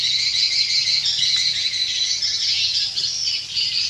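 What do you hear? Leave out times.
Outdoor background of birds and insects chirping, a steady dense high-pitched chirring.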